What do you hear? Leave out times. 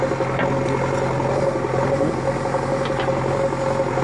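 JCB 3DX backhoe loader's diesel engine running steadily while the backhoe digs, with repeated sharp knocks and clunks from the bucket and arm.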